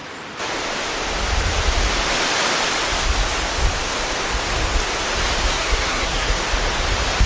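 Wind gusting over the microphone: a loud hiss with uneven low buffeting that comes up suddenly about half a second in and drops off briefly near the end.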